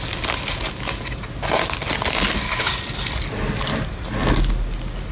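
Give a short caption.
Plastic cling film crinkling as it is pulled and stretched over a glass bowl of bread dough.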